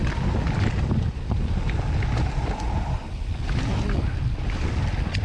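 Wind buffeting the microphone and knobby tyres rolling over a dirt trail on a fast mountain-bike descent, a steady rumble with scattered small clicks and rattles from the bike.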